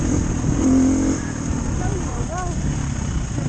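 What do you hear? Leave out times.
Dirt bike engine heard from the rider's helmet, revving up and down continuously as the bike is ridden hard along a single-track trail.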